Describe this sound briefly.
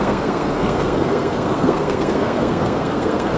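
A river riffle: shallow rapids rushing steadily, with a few faint, short clicks now and then.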